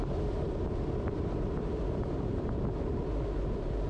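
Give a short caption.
Steady rumble of bicycle tyres rolling on a coarse chip-seal road, mixed with wind buffeting the microphone as the bike moves along.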